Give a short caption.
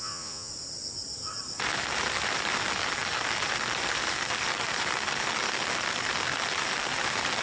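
Chickens making short, repeated calls over a steady high insect drone.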